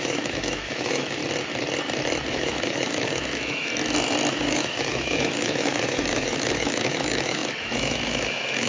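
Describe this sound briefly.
Electric hand mixer running steadily.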